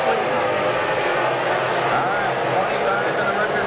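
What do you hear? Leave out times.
Racing outboard engines of Formula 1 tunnel-hull powerboats running at full speed, several at once. Their pitch rises and falls as the boats pass and swing through the turns.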